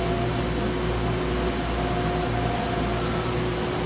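Motor yacht's engines running steadily while under way, a constant drone with a steady hum.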